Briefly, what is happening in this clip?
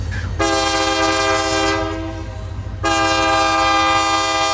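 Locomotive air horn blowing the grade-crossing signal: two long blasts, a short one and a final long one, over the low rumble of the train. After the horn stops, the train's wheels rumble and click over the rail joints as it rolls by.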